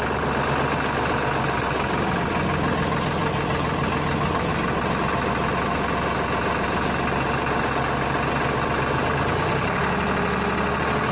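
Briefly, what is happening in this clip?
Tractor engine running steadily with a knocking beat.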